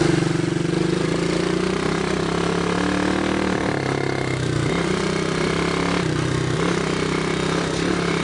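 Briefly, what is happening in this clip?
2015 Coolster 125cc ATV's small single-cylinder engine running while the quad is ridden.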